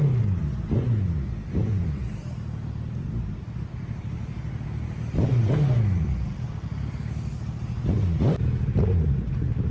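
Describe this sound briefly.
Suzuki Hayabusa's inline-four engine revving and pulling away, its revs rising and falling several times.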